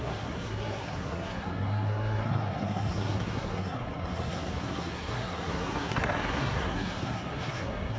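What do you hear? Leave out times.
Road traffic on a city street: cars and motor scooters driving past, a continuous engine and tyre rumble that swells and fades as vehicles go by.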